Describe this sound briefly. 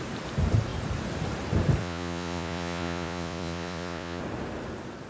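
Heavy rain pouring down.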